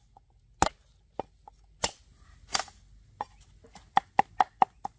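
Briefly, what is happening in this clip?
Knife chopping food on a cutting board: a few scattered chops.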